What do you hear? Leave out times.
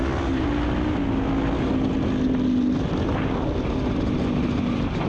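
Engine of a small motor vehicle running on the move, with wind rushing over a helmet-mounted microphone.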